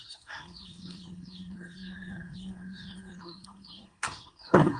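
Chickens clucking with a quick run of high peeping chirps, about three a second, over a steady low hum; a few sharp knocks near the end.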